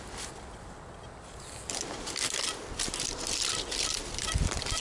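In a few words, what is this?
leaves rustling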